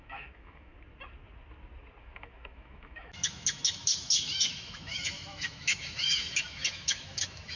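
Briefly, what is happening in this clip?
Baby long-tailed macaque crying.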